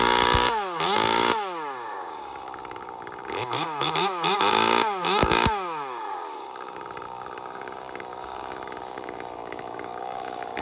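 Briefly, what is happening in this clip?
Ported Echo 2511T top-handle two-stroke chainsaw revved off the wood: a quick blip.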